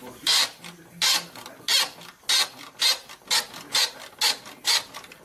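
Socket ratchet on a nut at the strut-tower top mount, its pawl clicking in short bursts as the handle is swung back and forth, about two strokes a second.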